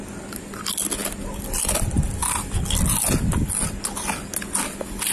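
A person chewing a crunchy snack close to the microphone: irregular crunches from about half a second in until near the end.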